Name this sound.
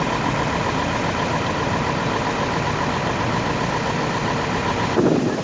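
truck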